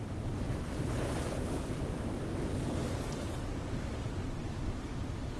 Whitby, UK - high tide ... two hours after ...
high tide ... two hours after ... lavaliers clipped to sandwich box ...
27 December 2018